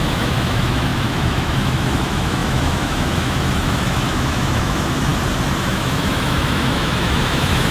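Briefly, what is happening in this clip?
Waterfall pouring into a rock pool, a steady rush of water.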